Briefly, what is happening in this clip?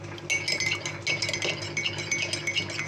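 A metal teaspoon stirring a sauce in a ceramic mug. It gives a single clink.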